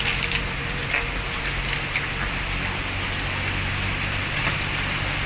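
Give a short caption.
Steady high-pitched drone of forest insects.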